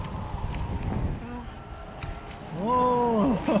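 Wind rushing over the camera microphone of a paraglider in flight. About three seconds in comes a loud, drawn-out vocal cry from one of the fliers, rising and then falling, just before an "Oh".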